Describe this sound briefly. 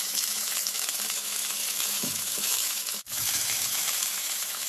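Thick beef sirloin steak sizzling in hot oil in a frying pan.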